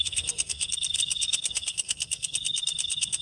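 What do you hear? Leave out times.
Walang kecek katydid (bush cricket) stridulating.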